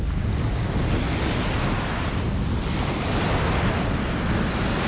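Small sea waves breaking and washing up a beach, with wind buffeting the microphone.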